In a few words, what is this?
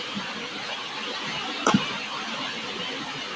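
computer mouse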